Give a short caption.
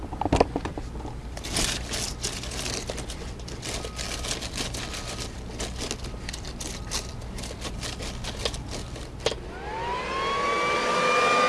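Dry maple seeds and leaves crackling and crunching as a hand scrapes them off a wire-mesh gutter guard.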